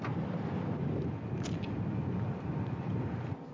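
Steady low outdoor rumble of open-air background noise, with two short sharp clicks, about half a second and about one and a half seconds in.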